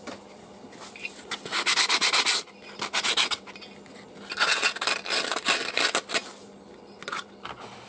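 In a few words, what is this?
rubbing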